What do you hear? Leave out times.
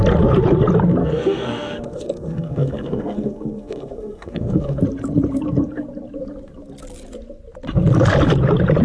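Scuba diver breathing through a regulator underwater.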